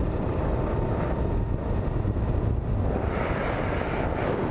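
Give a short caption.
Go-kart engine running at speed on a lap, its note rising and falling through the corners, with heavy wind buffeting on the onboard camera's microphone.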